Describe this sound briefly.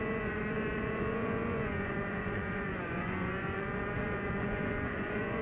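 Electric motor and propeller of a HobbyZone Delta Ray RC plane, heard from a camera on the airframe, running as a steady whine.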